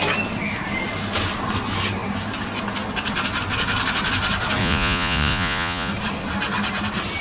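Pencil shading on sketchbook paper: faint, quick back-and-forth scratching and rubbing strokes, growing denser about two and a half seconds in.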